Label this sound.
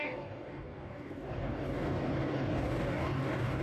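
train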